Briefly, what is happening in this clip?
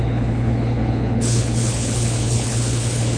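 Gravity-feed spray gun hissing steadily as paint is sprayed onto a car bonnet, over a steady low hum.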